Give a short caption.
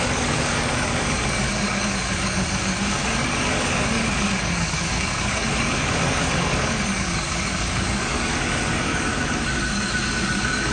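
Hindustan Contessa's Isuzu four-cylinder MPFI petrol engine being started.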